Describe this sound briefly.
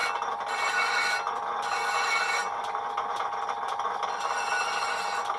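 Hand file rasping against the edge of a cast-iron brake disc spinning on a South Bend lathe, breaking the edge in repeated strokes. The lathe hums steadily underneath.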